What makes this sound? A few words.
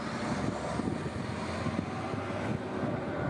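jet engine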